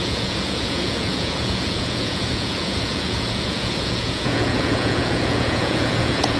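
Steady machinery noise on an offshore drilling rig deck: a low engine-like hum under a broad rush, a little louder from about four and a half seconds in.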